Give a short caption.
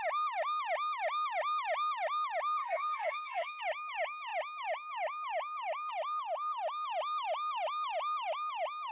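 Emergency vehicle siren in a fast yelp.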